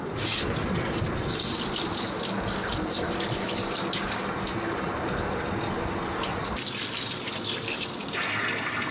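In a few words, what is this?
running water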